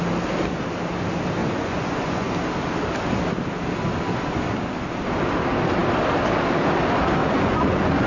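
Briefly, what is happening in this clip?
Steady city street noise with a low, constant hum and wind rushing on the microphone.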